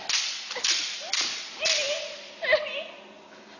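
A wooden cane swung hard through the air in quick strokes, four or five whooshes about half a second apart, then a short cry from a voice near the end.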